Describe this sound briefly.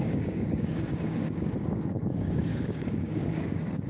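Wind buffeting the microphone in a steady, choppy low rumble, with surf washing in the background.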